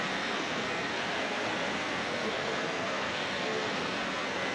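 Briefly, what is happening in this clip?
Mountain stream rushing over boulders in small cascades.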